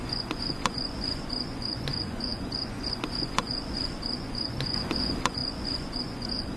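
A cricket chirping in an even, rapid rhythm, several chirps a second, over faint low ambience, with a few scattered faint clicks.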